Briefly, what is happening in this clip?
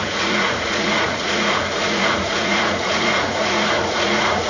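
Bosch Logixx washing machine's drain pump pumping out water, a steady hum that sounds rough, with a regular pulsing as the drum turns slowly with waterlogged pillows before the final spin.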